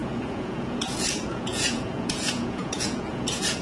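A kitchen utensil scraping at food in short, quick strokes, about eight of them irregularly spaced, starting about a second in.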